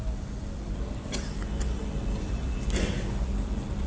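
Steady low rumble of background noise with a faint steady hum, and two short hisses, one about a second in and one near the end, during a pause in the speech.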